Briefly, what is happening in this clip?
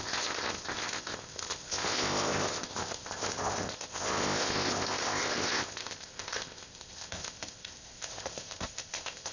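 A plastic rain poncho crinkling in several bursts as the arms move, with small clicks and scrapes of a knife cleaning the stem of a porcini mushroom between them.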